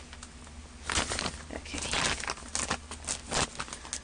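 Wrapping paper crinkling as it is handled, in a few short, quiet rustles.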